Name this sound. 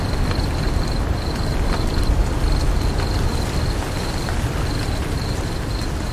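cricket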